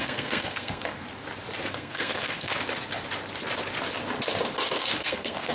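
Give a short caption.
A litter of poodle puppies at rough play: a plastic sheet crinkling and rustling as they tug at it, paws scrabbling on the floor, and now and then small squeaks and grumbles from the pups.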